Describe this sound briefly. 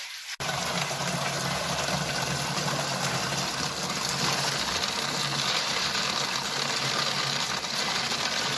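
Water from a hose rinsing the last coffee beans out of a concrete washing tank, splashing unevenly.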